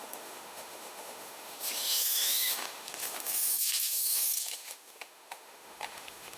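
Two spells of rasping, zipping noise, about one and a half and three and a half seconds in, as a tape measure's blade is drawn out and feet crunch across gravel, followed by a few scattered light clicks.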